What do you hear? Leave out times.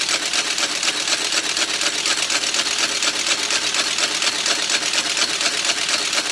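Shoe-repair stitching machine sewing the sole of a shoe in a fast, steady, even rhythm.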